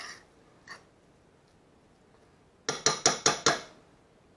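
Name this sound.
frying pan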